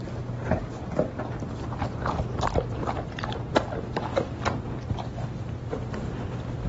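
Dogs, a husky and a Labrador, eating dry kibble: faint, irregular crisp crunches and clicks of chewing, busiest from about one and a half to four and a half seconds in.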